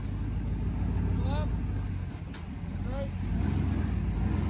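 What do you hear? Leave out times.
Lifted Ford F-250 pickup's engine running with a deep, steady rumble under light throttle as the truck crawls up ramps onto a flatbed trailer.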